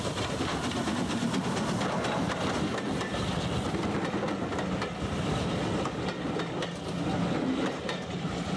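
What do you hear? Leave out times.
LSWR M7 class 0-4-4 tank steam locomotive working a train, its exhaust beating as it approaches.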